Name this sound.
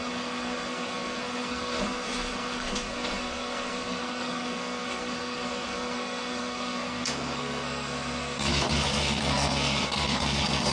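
microwave oven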